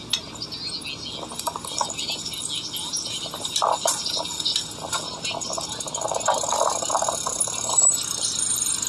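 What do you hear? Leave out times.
A bicycle being ridden over pavement, heard through its mounted camera: scattered clicks, knocks and rattles.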